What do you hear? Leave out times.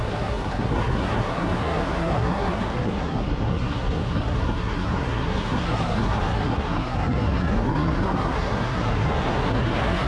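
Atlantic Ocean surf at night.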